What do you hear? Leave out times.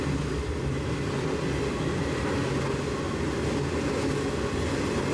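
Double-stack intermodal container cars of a freight train rolling past: loud, steady noise of steel wheels on rail, with light clicking and clatter from the wheels and cars.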